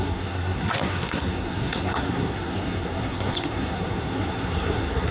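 Shallow river water sloshing around a grass carp being handled in a landing net and released by hand, with several short sharp splashes over a steady low hum.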